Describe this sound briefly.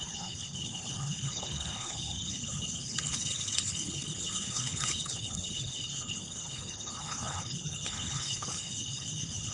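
A night chorus of crickets and other insects: steady trilling at several high pitches.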